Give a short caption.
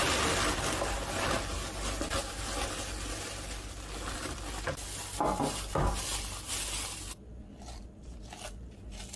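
Plastic bag rustling as kimchi is lifted out of a container.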